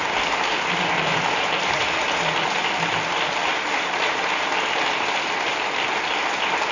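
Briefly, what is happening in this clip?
Audience applauding: many hands clapping in a steady, sustained ovation.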